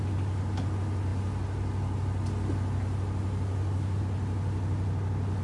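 Boat engine running with a steady low drone, with a couple of faint clicks.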